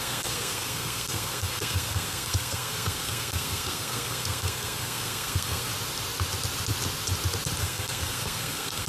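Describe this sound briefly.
Typing on a computer keyboard: faint, irregular key clicks in quick runs, over a low steady hum.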